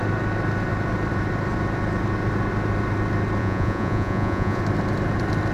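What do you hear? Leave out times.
Schweizer 300C helicopter in flight, heard from inside the cockpit.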